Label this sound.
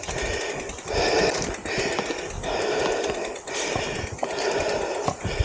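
breathing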